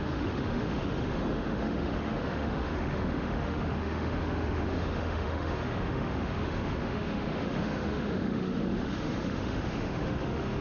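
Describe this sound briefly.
Racing kart's engine running hard on track, heard close up from the driver's seat, its note shifting as the kart goes through the corners.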